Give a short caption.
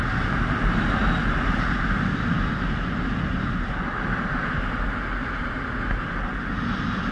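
Steady rush of wind and airflow over a helmet-mounted action camera's microphone during paraglider flight, with a low rumble beneath.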